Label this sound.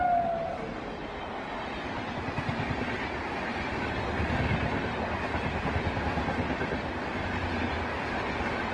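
train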